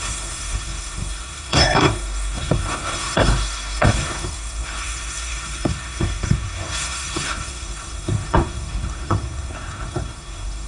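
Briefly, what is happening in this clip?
Chicken and onions frying in a tagine base: a steady sizzle, broken by frequent short knocks and scrapes of spoons against the pan as the chicken is turned and spices are added.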